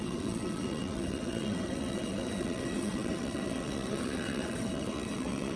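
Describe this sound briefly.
Steady jet aircraft noise on an airport apron: a low rumble with a thin, constant high whine that neither rises nor falls.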